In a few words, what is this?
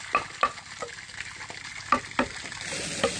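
frying food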